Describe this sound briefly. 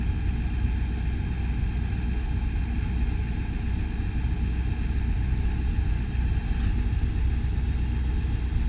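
2017 Ford F550 bucket truck's engine running steadily at idle while the aerial boom's hydraulics raise and extend the boom.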